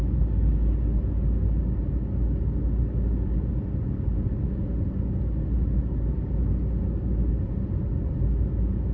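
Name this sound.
car interior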